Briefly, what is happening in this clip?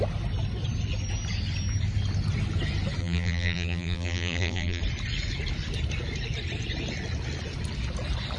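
Outdoor ambience.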